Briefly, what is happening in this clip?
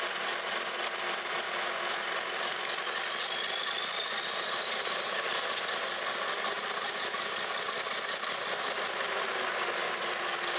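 English Electric V12 diesel engine of a BR Class 37 locomotive running, with a fine rapid beat.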